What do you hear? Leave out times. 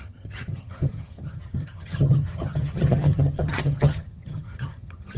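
Two dogs play-fighting, an adult and a puppy.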